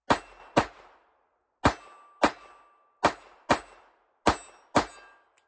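Eight shots of Winchester white box bulk .22 LR fired from a Ruger LCR 8-shot double-action revolver, emptying the cylinder, in four quick pairs about half a second apart, each crack trailing off in a short ring. A faint click comes just after the last shot.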